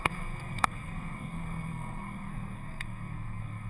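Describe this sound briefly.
Cadillac CTS-V coupe's supercharged V8 with Borla exhaust heard from inside the cabin at full throttle.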